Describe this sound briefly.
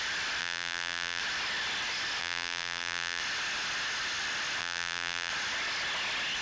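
Electric RC drift car's motor and gears whining, picked up by the onboard camera over a steady high hiss.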